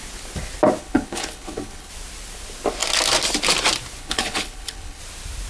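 Cardboard shoebox handled, with a few knocks about half a second in, then a plastic candy bag crinkling for about two seconds as a hand rummages in the box.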